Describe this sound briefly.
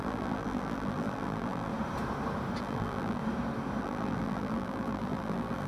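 Running noise inside a JR East 209-500 series commuter train's motor car: a steady rumble of wheels on rail with the level hum of its GTO-VVVF traction motors.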